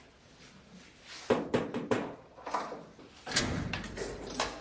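Footsteps on a hard floor, then a heavy door being opened with a long rough scrape and a short high squeak near the end.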